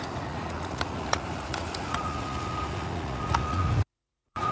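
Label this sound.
engine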